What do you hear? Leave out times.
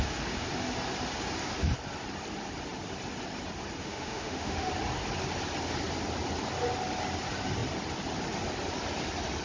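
Water jets spouting from arched pipes and splashing steadily into a pool, with a low hum underneath and a couple of brief knocks.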